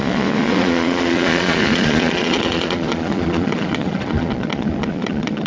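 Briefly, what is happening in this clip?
Motorcycles riding past one after another, their engines rising and falling in pitch as they go by.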